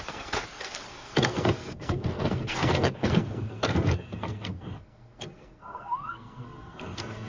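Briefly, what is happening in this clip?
Video cassette recorder mechanism loading and starting a tape, heard as a string of clunks and clicks over a faint hiss and a low motor hum.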